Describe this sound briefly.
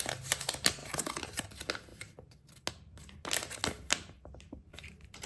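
Plastic candy-toy wrappers crinkling and tearing open, with scattered clicks from small plastic toy pieces being handled.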